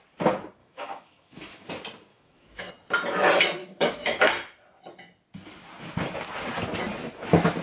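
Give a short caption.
Household items being handled and set down on a wooden table: irregular clinks, clatters and knocks of hard objects. Later comes a longer stretch of rustling and rummaging as the next box is searched.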